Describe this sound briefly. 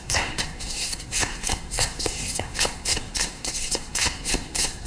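A tarot deck being shuffled by hand.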